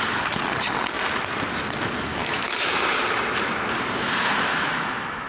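Hockey skate blades scraping and carving on rink ice, with sharp clicks from the stick handling the puck. A longer, louder scraping hiss comes about four seconds in.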